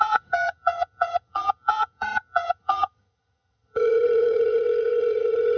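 Touch-tone telephone dialing: ten short keypad beeps, about three a second, then after a short pause a steady tone lasting about two seconds.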